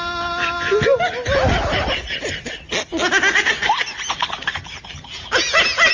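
A steady held tone that stops about a second in, followed by laughter in quick repeated bursts that grows higher-pitched near the end and cuts off suddenly.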